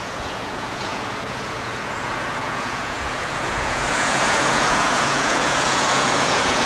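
Road traffic: a car passing on the street, its tyre and engine noise swelling to a peak about four and a half to six and a half seconds in and then easing off.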